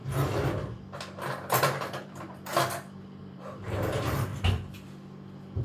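Kitchen things being handled on a countertop: a string of short scrapes and knocks as a knife and utensils are picked up and set down, with two sharper knocks near the end.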